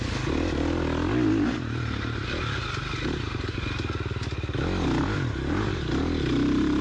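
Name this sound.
dirt bike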